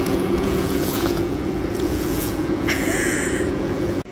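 BMW M42B18 1.8-litre four-cylinder engine running at a steady speed, with its ignition coils wired wrongly. The sound cuts off sharply near the end.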